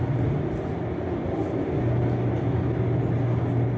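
Steady low machine hum over a faint even hiss, with a faint light click a moment in.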